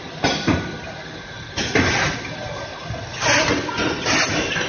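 Toilet-paper production-line machinery running, with short hissing bursts that become regular, about one every 0.8 seconds, in the second half.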